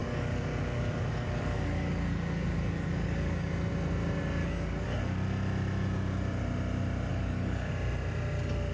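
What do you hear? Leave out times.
V8 engine of a caged off-road prerunner truck, heard from inside the cab while driving at road speed. Its pitch shifts up and down a few times as it pulls along.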